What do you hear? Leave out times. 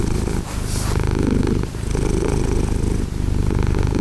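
Domestic cat purring steadily while having its chin scratched.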